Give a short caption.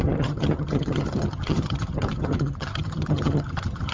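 A bicycle being ridden, with dense, irregular rattling and clattering from the bike over the path and a constant low rumble.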